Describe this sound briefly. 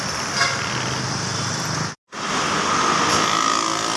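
Busy city road traffic, with buses and cars passing and horns tooting.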